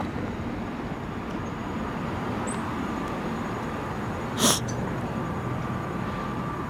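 Steady outdoor background noise with no crossing bell ringing, broken by one short, sharp hissy burst about two-thirds of the way in.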